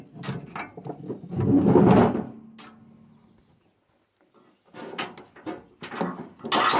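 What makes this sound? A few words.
hoses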